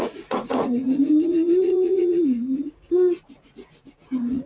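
A child humming a wordless tune in long held notes that slide up and down, with a couple of sharp clicks near the start; the humming breaks into short snatches toward the end.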